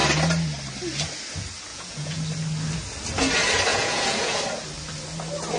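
Bear cubs humming while they feed: a low, steady, motor-like buzz about a second long, repeated three times, the contented sound cubs make while eating.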